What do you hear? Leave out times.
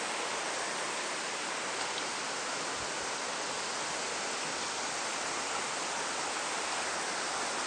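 Steady loud rush of river water and a waterfall.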